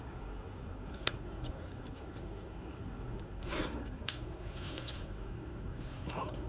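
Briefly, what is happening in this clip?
Unboxing handling noise from packaging: a few scattered sharp clicks.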